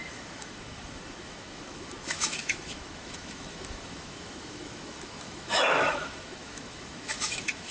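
Light clicks of a Panasonic Lumix ZS20's rear buttons as they are pressed: a few quick ones about two seconds in and a few more about seven seconds in. In between, about six seconds in, there is one brief, louder rush of noise.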